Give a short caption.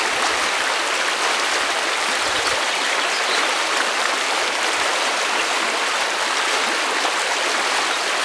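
Shallow stream rushing over stones and gravel riffles: a steady, even sound of flowing water.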